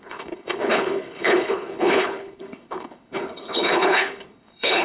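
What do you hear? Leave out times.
Irregular metal clanks and scrapes of a steel flat bar being handled against the cast-iron bed of a 4x6 metal-cutting bandsaw, with its motor off.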